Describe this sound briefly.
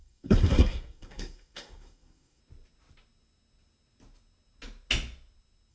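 A few scattered thumps and knocks in a small room.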